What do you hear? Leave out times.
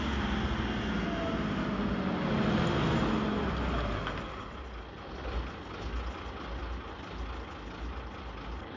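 City bus engine running through traffic.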